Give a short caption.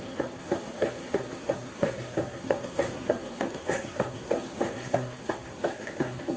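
Old hand-cranked Singer sewing machine running.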